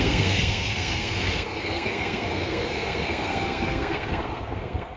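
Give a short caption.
A train passing at speed.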